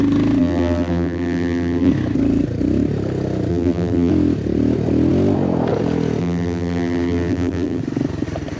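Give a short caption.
Honda Big Red 250 three-wheeler's air-cooled single-cylinder four-stroke engine running as it is ridden, the revs rising and falling with the throttle.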